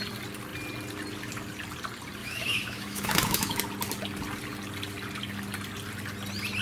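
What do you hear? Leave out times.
Water trickling steadily over a low, even hum.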